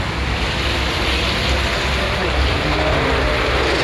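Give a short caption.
Wind on the microphone at the seashore, with water moving against the rocks and a low steady hum underneath.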